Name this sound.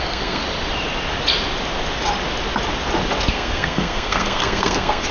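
squirrel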